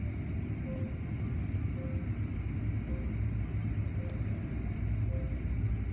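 Automatic car wash heard from inside the car: a steady low rumble with the wash of water spray and cloth curtains over the body. A short beep repeats about once a second.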